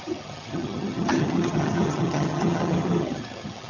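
Low, irregular rumbling and rustling of a microphone being handled on its stand, with a sharp knock a little over a second in.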